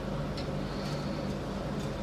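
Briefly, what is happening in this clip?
Steady low machine hum.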